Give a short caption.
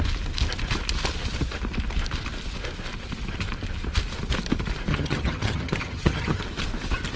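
Privateer 161 enduro mountain bike riding down a rocky, rooty trail.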